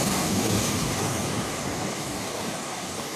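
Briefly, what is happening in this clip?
Sea waves washing against shoreline rocks.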